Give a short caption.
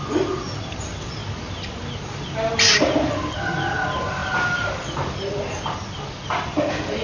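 Young long-tailed shrike (cendet) giving its juvenile 'loloan' calls: a string of short squeaky chirps and thin whistles.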